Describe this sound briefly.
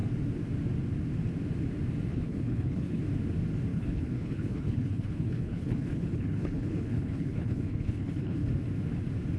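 Steady cabin rumble of a Boeing 777-200ER on final approach, engine and airflow noise heard inside the cabin, deep and unchanging.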